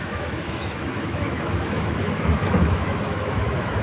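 A steady low rumbling noise with no distinct events, swelling slightly a little over halfway through.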